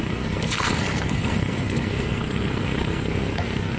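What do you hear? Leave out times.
A small motor drones steadily and evenly.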